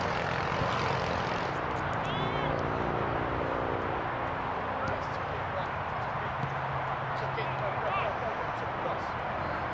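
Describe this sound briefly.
Steady outdoor background noise at a soccer field, with faint distant voices of players and spectators.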